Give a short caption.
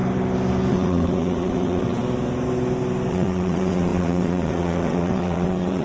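Diesel engine of a harbour tug running steadily.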